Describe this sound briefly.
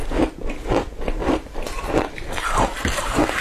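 Shaved ice dusted with matcha being bitten and chewed: a rapid, continuous run of crisp crunches.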